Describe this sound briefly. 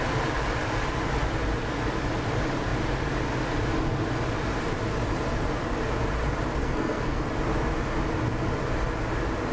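Steady road and engine noise inside a moving car's cabin.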